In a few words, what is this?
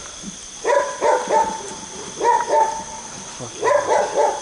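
dog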